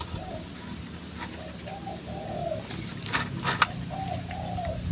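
Spotted dove cooing: short phrases of low, rounded coos, one as the clip opens, another about one and a half seconds in and another about four seconds in. A few light clicks come just before the last phrase.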